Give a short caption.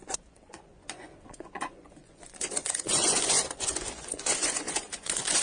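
Cardboard box and paper packaging being handled and opened: scattered taps, scrapes and rustles.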